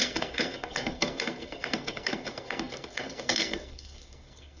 Montreal: Boul. St-Joseph, block (bathtub) - Boul. St-Joseph, 300 block (bathtub)
equipment used: Zoom H4
Playing with water, quite enjoyable variety of sounds within the plumbing system.